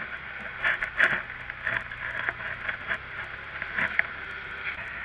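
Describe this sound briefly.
A moving UTV heard faintly through the camera.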